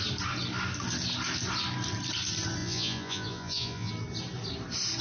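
Water scooped from a bucket with a plastic dipper and poured out, in a series of short splashes.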